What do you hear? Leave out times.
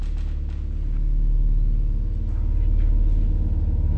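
Deep, low rumbling drone from a sound-design score: steady low tones that swell slowly and pulse, with a few faint clicks over it.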